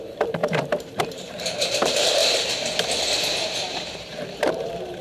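Bicycles being moved about as a group ride sets off: a run of sharp clicks and knocks, with a steady hiss for about two seconds in the middle.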